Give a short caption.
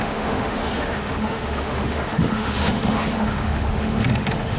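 Small aluminium jon boat under way.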